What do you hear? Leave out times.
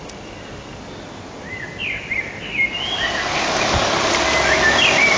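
A car passes slowly along a snow-covered street.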